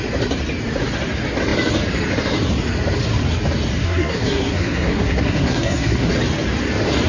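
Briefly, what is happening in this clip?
Loaded double-stack container well cars of an intermodal freight train rolling past: a steady, loud rumble of steel wheels on rail with a clickety-clack of wheels over the rail joints.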